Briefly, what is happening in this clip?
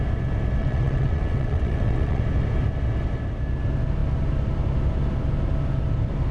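Cabin noise of an AS350 A-Star helicopter in flight: its single turbine engine and rotor make a steady, heavy drone with a thin, high turbine whine over it.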